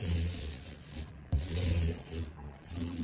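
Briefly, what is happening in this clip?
Small paint roller rolling paint onto the painted wooden panels of a kitchen island.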